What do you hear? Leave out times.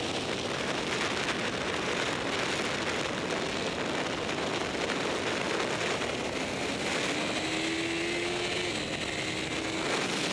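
Wind rushing over an onboard camera on a Honda CBR954RR sportbike at track speed, loud and steady.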